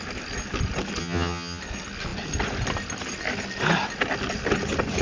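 Yeti SB4.5 mountain bike rolling fast down rough dirt singletrack: tyres crunching over the ground with a busy, uneven clatter of small clicks and rattles from the bike, over a low rumble of wind on the microphone.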